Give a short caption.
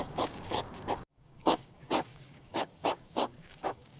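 Hedgehog crying.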